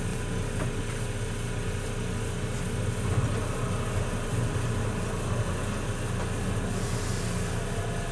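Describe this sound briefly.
Siemens Avenio tram heard from the driver's cab: a steady electric hum with several held tones.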